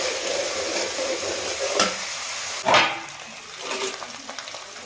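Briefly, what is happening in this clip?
Hot oil sizzling in a wide aluminium pan as ingredients go in, with a steel ladle scraping and stirring.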